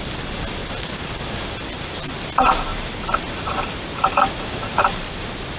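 Great tits feeding on a feeder tray: short sharp taps and pecks, the loudest pair about two and a half seconds in and a few more towards the end, with faint high ticks in the first second or so.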